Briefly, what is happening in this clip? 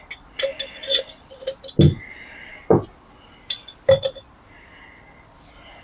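Small stainless steel washers and steel tweezers clinking against a glass jar of bluing solution.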